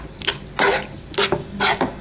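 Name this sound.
spatula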